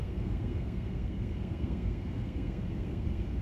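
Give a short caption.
Boeing 737-800 jet noise: a steady low rumble with no rise or fall.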